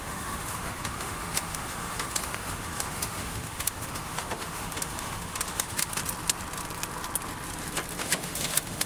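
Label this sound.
rain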